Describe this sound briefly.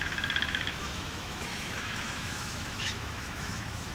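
Outdoor city ambience at a busy lookout.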